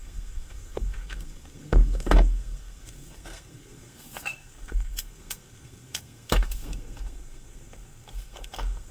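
Clicks, clacks and knocks of a plastic cordless mini chainsaw head being handled and slid onto its pole mount, with heavier knocks about two seconds in and again about six and a half seconds in.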